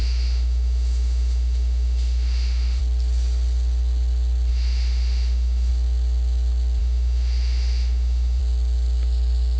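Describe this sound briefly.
Steady electrical mains hum with a ladder of overtones.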